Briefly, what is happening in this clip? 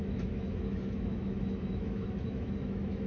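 Steady cabin noise inside an Airbus A320neo: a constant low drone from the engines and air system, with an even hum running through it.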